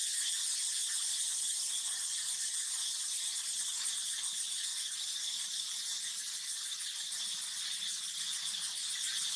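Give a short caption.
Steady, high-pitched insect drone with a fine rapid pulse, unbroken throughout, over a faint low hum.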